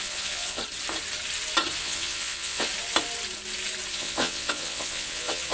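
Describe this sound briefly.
Chopped chillies, shallots and garlic sizzling in hot oil in a metal wok, with a metal spoon clinking and scraping against the wok at irregular moments as they are stirred.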